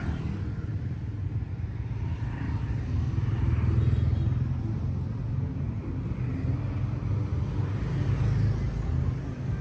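Street traffic of motorbikes and cars passing, a steady low rumble of engines and tyres that swells about three and a half seconds in.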